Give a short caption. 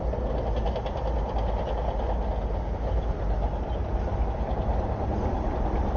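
Shantui crawler bulldozer working: its diesel engine running steadily under the clatter of its steel tracks.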